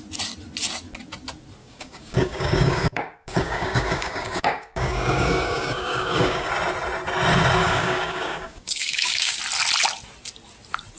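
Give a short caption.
Close-up food-preparation sounds: liquid pouring and dripping into a glass bowl.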